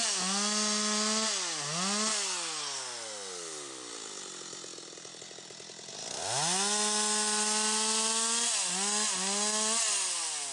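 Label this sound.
chainsaw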